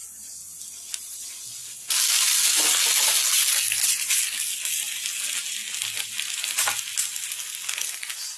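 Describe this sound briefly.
Eggs cooking faintly in a nonstick frying pan.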